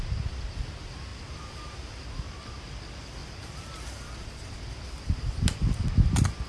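Wind rumbling on the microphone in gusts, with a faint steady high-pitched hum and a few faint short chirps. Near the end two sharp clicks come amid a louder gust.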